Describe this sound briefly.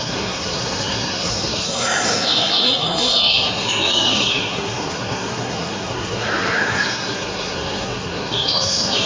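Woodland birdsong.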